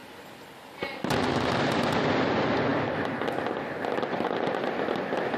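Aerial fireworks display: after a short lull, a loud shell bursts about a second in, followed by a steady barrage of bangs and crackling pops from many shells.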